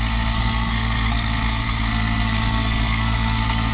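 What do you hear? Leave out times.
Belarus 920 tractor's four-cylinder diesel running steadily under load as it pulls a plough.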